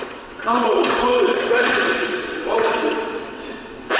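Men's voices talking, quieter than the loud voice just before.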